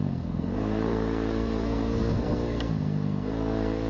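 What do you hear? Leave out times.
Dirt bike engine under way on a trail, its pitch climbing under throttle.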